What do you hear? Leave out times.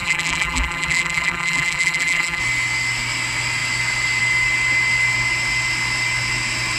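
Water rushing into a Midea front-load washing machine through its inlet valve and detergent drawer.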